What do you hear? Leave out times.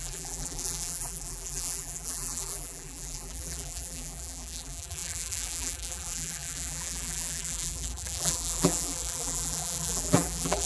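Water spraying from a handheld shower head at a salon shampoo basin as a man's hair is rinsed and rubbed by hand.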